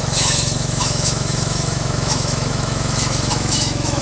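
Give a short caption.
Engine of a walk-behind Hanseo BH-710A bean harvester running steadily under load as it cuts dry soybean stalks.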